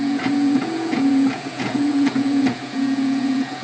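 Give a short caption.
Makerbot Replicator 3D printer running a print.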